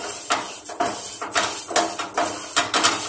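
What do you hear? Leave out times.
Metal spoon stirring and scraping split moong dal around a small frying pan as the lentils roast.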